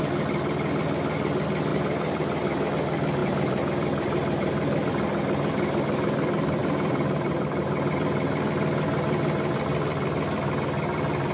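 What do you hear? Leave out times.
Heavy farm-machine engine running steadily at an even speed, with no change in pitch.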